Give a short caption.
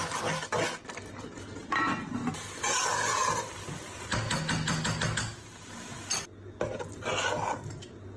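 A metal spoon stirring and scraping vermicelli and sugar around a metal pan while the mixture sizzles.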